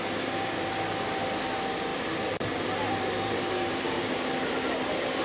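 Café interior ambience: a steady hiss and hum with indistinct voices in the background and a single faint click about two seconds in.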